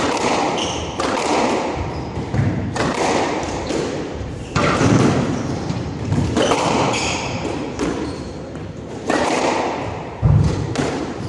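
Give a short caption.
Squash rally.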